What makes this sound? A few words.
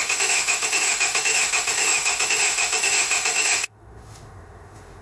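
car starter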